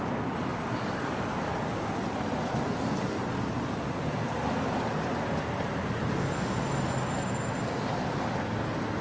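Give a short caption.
Vehicle horn honking in two bursts, a few short toots each ending in a longer blast, over a steady background hiss.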